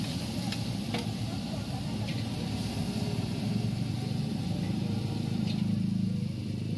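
Stir-frying noodles in a street cart's steel wok over a loud, steady burner roar, with a metal spatula clacking and scraping against the wok a few times.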